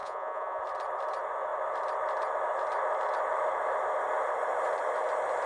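Approaching electric freight train, a locomotive hauling container wagons: a steady rolling hiss of wheels on rails that grows gradually louder, with faint high ticks over it.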